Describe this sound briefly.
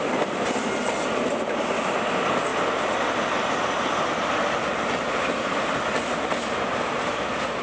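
A CrossCountry High Speed Train's coaches rolling past, their wheels clicking rapidly and irregularly over the rail joints under a continuous rumble.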